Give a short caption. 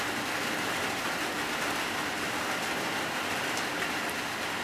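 Heavy rain pouring steadily: a dense, even hiss with frequent sharp drop hits splashing close by.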